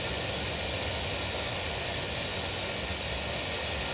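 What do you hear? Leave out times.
Gas-fired glass furnace burners and blowers in a glassblowing workshop running with a steady, even rush of noise that does not break or change.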